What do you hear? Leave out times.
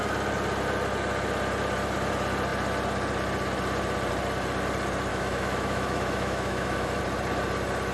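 Onan B-series two-cylinder air-cooled engine running.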